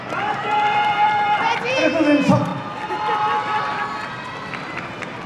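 A group of voices cheering and shouting, with several long held high calls overlapping and one voice sliding down in pitch about one and a half seconds in.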